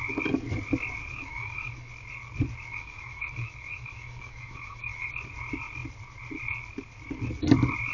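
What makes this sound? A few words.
frog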